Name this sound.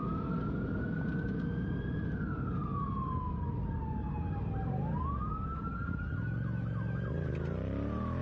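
police siren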